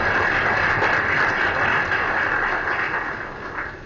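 An audience applauding, a dense steady patter of many hands clapping that builds just before and tapers off near the end.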